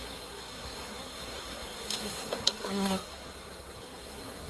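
Honeybees buzzing steadily around an opened hive and a frame crowded with bees. A brief, louder sound stands out about three seconds in.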